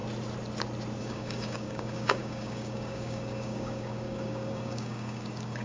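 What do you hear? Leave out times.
KitchenAid Heavy Duty stand mixer with a wire whisk and steel bowl.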